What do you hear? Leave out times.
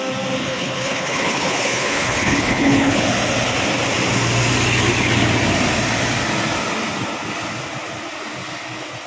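Concrete mixer truck driving past on a wet road.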